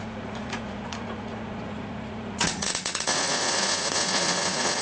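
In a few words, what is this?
welder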